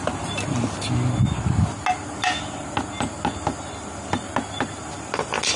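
Scattered sharp clicks and light knocks of metal parts being handled: a new propeller shaft centre-bearing mounting being worked on the splined end of the shaft. The loudest taps come about two seconds in and again near the end.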